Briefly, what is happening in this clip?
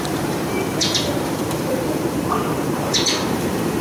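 A bird chirping outdoors.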